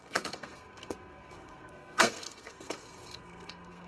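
A plastic Yonanas dessert maker being smashed apart: a couple of sharp cracking knocks about half a second in, then one loud crack a little after two seconds, with a few lighter clicks after it.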